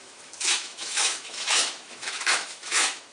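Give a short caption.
Paper lining being torn off a telescope tube.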